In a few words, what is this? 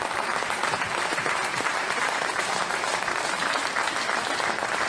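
crowd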